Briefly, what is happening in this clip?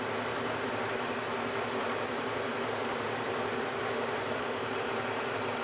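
Delta 46-614P variable-speed wood lathe running steadily with nothing mounted on the spindle, its 1 HP three-phase motor and drive giving a constant hum with a hiss over it.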